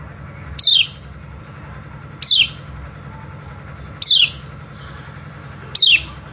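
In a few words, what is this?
white-eye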